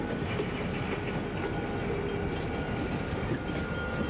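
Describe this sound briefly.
Freight train of empty container flat wagons rolling past close by: a loud, steady clatter of steel wheels over the rail joints. A thin, high wheel squeal rings faintly through it in the later part.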